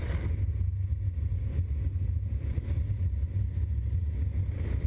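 Honda Africa Twin motorcycle's parallel-twin engine running steadily under way at road speed, a constant low rumble mixed with wind noise on the microphone.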